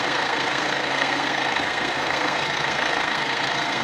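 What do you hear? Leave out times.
Volkswagen Amarok four-cylinder common-rail diesel engine idling steadily during an injector return-flow test, with the injectors' leak-off returns feeding graduated cylinders. The engine is logging a low fuel-system pressure fault.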